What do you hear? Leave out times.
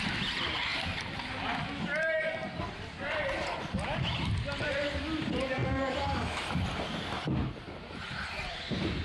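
1/10-scale 2wd electric RC buggies with 17.5-turn brushless motors racing on an indoor carpet track. The motors whine up and down with throttle, and there are repeated knocks from landings and contact, under background voices.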